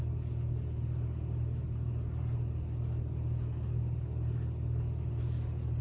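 Steady low background hum, unchanging, with no other distinct sound.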